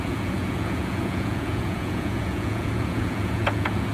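Steady low hum of an idling car engine, with a few short clicks near the end.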